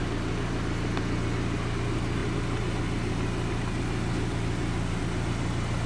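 Car engine running with a steady, even hum, heard from inside the car's cabin.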